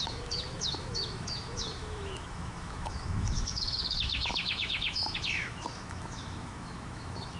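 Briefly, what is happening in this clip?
Small songbirds singing: series of short, high, falling notes.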